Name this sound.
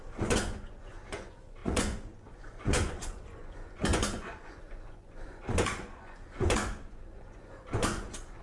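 kick starter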